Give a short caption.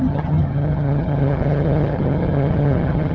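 Steady wind rush and road noise on a riding motovlogger's microphone, with a Yamaha NMAX 155 scooter's engine running underneath.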